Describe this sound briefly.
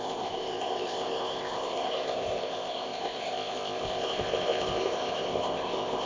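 DCC sound decoder in an OO gauge Class 37 model playing the English Electric diesel engine working hard under power, with the rattle of the model train running on the track.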